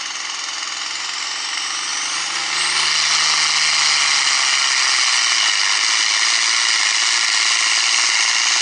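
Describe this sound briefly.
Turbocharged diesel farm tractor pulling a weight-transfer sled at full throttle.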